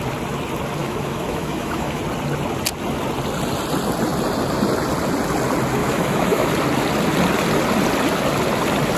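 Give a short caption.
Shallow creek riffle: water running steadily over rocks.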